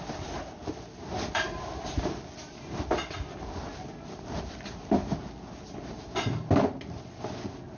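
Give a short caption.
Scattered knocks and rattles from metal stocking carts and cardboard produce boxes being moved about.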